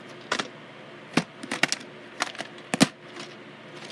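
Plastic VHS clamshell case being handled and opened: a string of about six sharp plastic clicks and knocks, the loudest a little after three seconds in.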